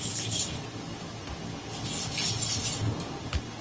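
Wire whisk beating eggs and sugar in a glass bowl: faint scraping with a few light clinks of the wires against the glass.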